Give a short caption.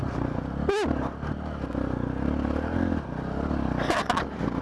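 Trail motorcycle engine pulling up a climb, its pitch rising and falling as the throttle opens and closes, with a few sharp knocks and clatter along the way.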